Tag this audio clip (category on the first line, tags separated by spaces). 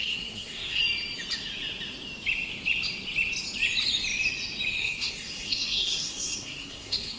Soundscapes > Nature
raspberry-pi data-to-sound alice-holt-forest weather-data modified-soundscape Dendrophone sound-installation artistic-intervention phenological-recording natural-soundscape nature field-recording soundscape